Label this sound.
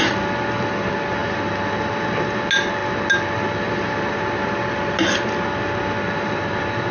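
spoon and pot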